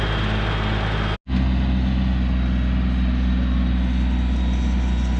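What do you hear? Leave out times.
Compact tractor's diesel engine running steadily while it moves dirt and brush with its front loader.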